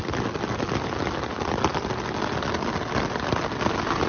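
Steady rain falling on an umbrella held overhead: an even hiss with scattered drop ticks.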